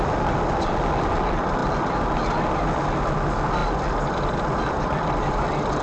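Steady engine and road noise from inside a moving vehicle's cab.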